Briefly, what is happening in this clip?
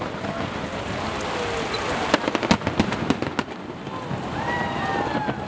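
Aerial fireworks shells bursting.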